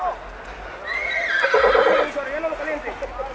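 A horse whinnies once, loud and quavering, for about a second starting around a second in.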